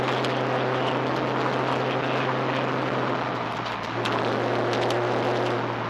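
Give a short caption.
Rally car engine running under load, heard from inside the cabin over gravel road noise.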